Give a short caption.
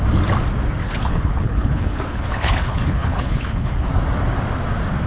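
Wind buffeting the microphone with a steady low rumble, over small choppy waves lapping and splashing at the microphone, a few splashes louder than the rest.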